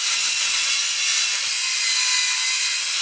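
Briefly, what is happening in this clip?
A power saw mounted in a saw table running and cutting along a fir 2x4: a steady, unbroken hiss of the cut.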